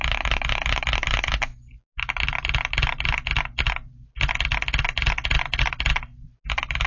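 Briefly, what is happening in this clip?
Typing on a Sugar65 mechanical keyboard fitted with Outemu Lanny linear POM switches and Domikey Hush keycaps.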